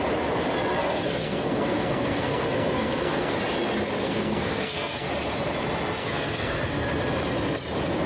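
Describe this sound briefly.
Canadian Pacific Expressway train's trailer-carrying flatcars rolling past at close range: a loud, steady rolling noise of steel wheels on rail, with occasional clacks and faint high squealing tones.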